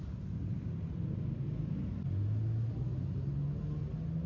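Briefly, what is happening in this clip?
Engine rumble of nearby street traffic.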